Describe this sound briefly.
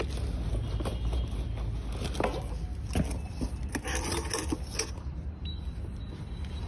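Handling noises: rustling, scrapes and scattered clicks and knocks as a cloth bag is worked and a stainless steel bowl is taken out.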